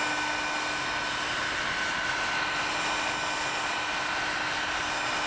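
Hot-air heat gun blowing steadily: a loud rush of air with a thin, steady whine, heating flux-covered chips and capacitors on a logic board.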